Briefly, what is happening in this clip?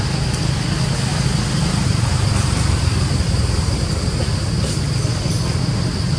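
Insects buzzing steadily in one high, even drone, over a constant low rumble, with a few faint clicks.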